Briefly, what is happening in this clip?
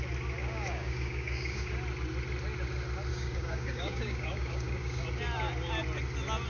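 A steady low engine drone with a fast even pulse, with people's voices talking indistinctly over it now and then.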